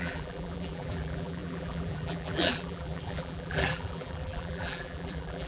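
A man's two sharp, forceful exhales of exertion, about a second apart near the middle, as he does knee-hop jumps. A steady low hum runs underneath.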